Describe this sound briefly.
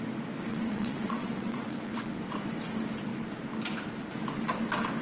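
Scattered small metallic clicks and taps as test-kit hoses are worked off the brass test cocks of a reduced-pressure (RPZ) backflow preventer, heard over a steady low hum.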